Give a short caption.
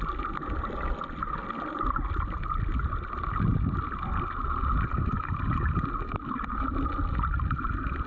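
Muffled underwater sound of moving sea water heard through a submerged camera: a continuous low rumble that swells and fades irregularly, under a steady high hum.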